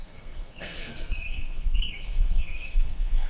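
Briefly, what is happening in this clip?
Many small birds chirping and calling in a busy chorus.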